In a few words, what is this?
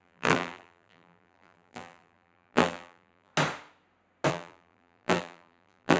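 hammer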